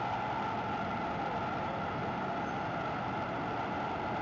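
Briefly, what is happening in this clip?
Singapore MRT train running at speed, heard inside the carriage: a loud, steady rumble of the running train with a steady high-pitched whine over it.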